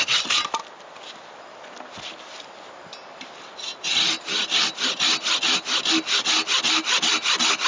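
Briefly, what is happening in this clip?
Hand saw cutting through a log in quick back-and-forth strokes.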